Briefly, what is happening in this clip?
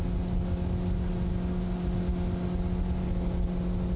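Mercury jet outboard on a jet boat running at a steady cruising speed.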